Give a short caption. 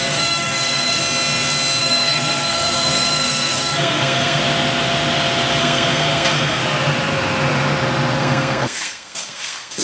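Table saw running as a large plywood sheet is fed through the blade, a steady machine sound with a constant whine.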